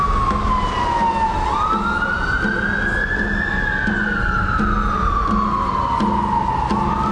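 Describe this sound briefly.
Busy street traffic.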